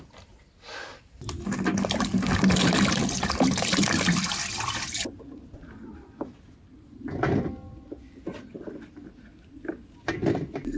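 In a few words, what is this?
running water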